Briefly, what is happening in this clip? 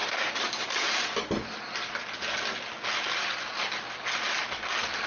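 Plastic packaging crinkling and rustling as the parts of a PVC figure are unwrapped by hand, with scattered small clicks and light knocks.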